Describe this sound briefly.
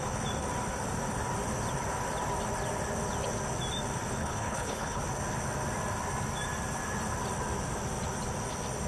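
Outdoor ambience: a steady high insect trill over an even low rumble, with faint short chirps scattered throughout.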